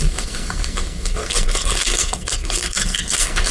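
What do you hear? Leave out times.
Foil trading-card pack wrapper being torn open and crinkled by hand.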